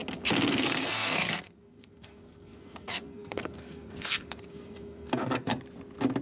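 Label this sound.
impact wrench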